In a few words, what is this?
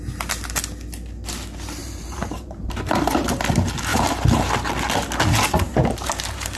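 booster pack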